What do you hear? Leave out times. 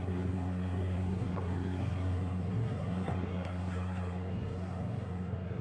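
A motor vehicle engine runs steadily with an unchanging low hum.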